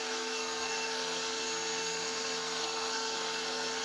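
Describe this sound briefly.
Small electric wet tile saw running at a steady pitch while a piece of rock is cut to make dice.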